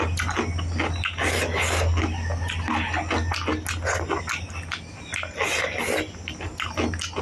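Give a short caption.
Close-miked eating sounds: chewing and wet lip smacks in a rapid, uneven string of clicks, with fingers picking rice off a brass plate, over a steady low hum.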